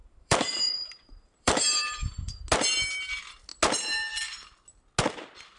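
Kriss Vector .45 ACP carbine fired unsuppressed in slow semi-automatic shots, about one a second. Each shot is followed at once by the ringing of a struck steel target plate.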